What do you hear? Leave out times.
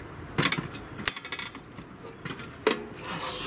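Portable cassette-gas heater being handled: scattered metal clicks and knocks as a gas cartridge is fitted into its compartment and the cover worked.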